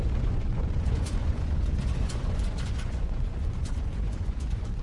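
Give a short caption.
Deep rumble of earthquake shaking, slowly fading as the shaking dies down.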